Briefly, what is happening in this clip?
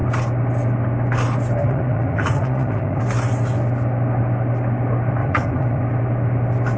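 Quesadilla cooking in a frying pan: scattered faint pops and crackles over a steady low hum.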